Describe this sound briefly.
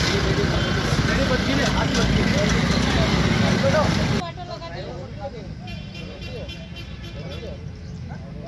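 Roadside traffic ambience: passing vehicles running, with indistinct voices of onlookers and a couple of short high beeps.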